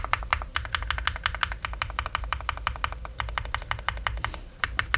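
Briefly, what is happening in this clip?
Rapid typing on a custom mechanical keyboard: lubed OwLab Tungsten 63g linear switches, an FR4 plate, ABS keycaps and an aluminium case without case foam, giving fast runs of keystrokes.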